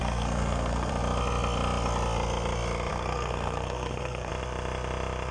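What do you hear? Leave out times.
Primal RC 1/5-scale Raminator monster truck's two-stroke gas engine.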